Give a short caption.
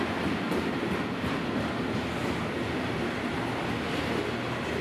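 Freight train of flat wagons loaded with steel rolling steadily past, a continuous rumble of wagon wheels on the rails with occasional clacks.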